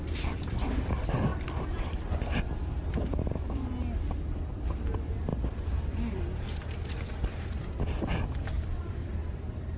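Store ambience: a steady low rumble with faint, indistinct voices and scattered light clicks and knocks.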